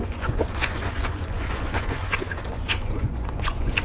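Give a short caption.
Close-miked chewing: wet, crisp crunching of freshly made napa cabbage kimchi, irregular and continuous.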